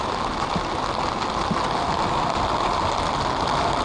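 Steady rain falling on the river and on the boat's fabric canopy, a constant hiss with many small drop taps.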